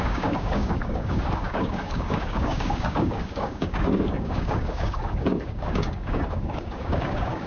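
Wind buffeting the microphone over the rush and slap of water against the hull of a small boat running at speed.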